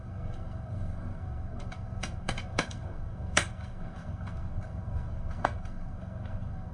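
Plastic snap clips of an Alienware m15 laptop's bottom cover clicking as the panel is pressed down and worked into place. The clicks are scattered and irregular, loudest about two and a half to three and a half seconds in, over a steady low hum.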